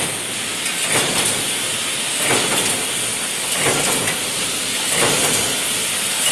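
Pail handle wire-forming machine running automatically, its tooling clattering once per forming cycle, about every second and a third, over a steady hiss.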